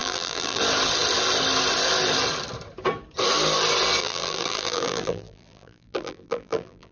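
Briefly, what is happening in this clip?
Light clicks and clatter of tools and parts being handled.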